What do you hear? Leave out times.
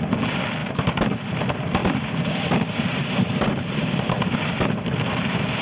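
Fireworks display.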